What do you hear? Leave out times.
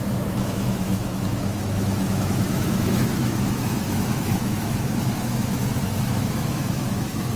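1969 Pontiac GTO Judge's 400 V8 idling steadily.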